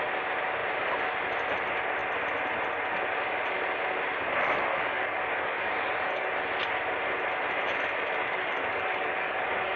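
A motor running steadily under a rushing hiss, with a single knock about four and a half seconds in.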